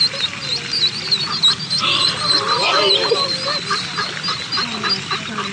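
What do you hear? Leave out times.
Ducklings peeping: a rapid, continuous stream of short high chirps.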